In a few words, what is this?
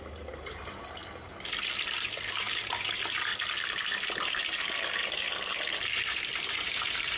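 deep frying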